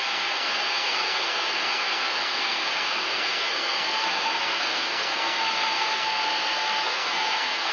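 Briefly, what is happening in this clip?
WerkMaster The Edge 110V concrete floor grinder running steadily with 70-grit metal-bond diamond tools on a concrete floor, together with its hose-connected dust extractor vacuum: an even, unbroken machine whine and hiss.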